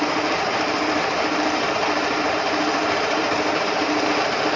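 Janome 5000 sewing machine starting up and stitching at a steady speed, a motor hum with a regular pulsing from the needle's stitch cycle.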